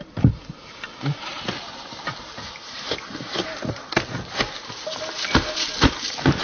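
Mason's trowel knocking and scraping mortar on top of a concrete block wall: a string of sharp, irregular taps, the loudest few near the end.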